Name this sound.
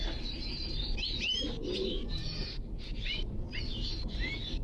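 finch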